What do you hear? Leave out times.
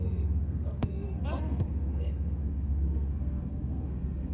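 A volleyball struck by players' hands and arms.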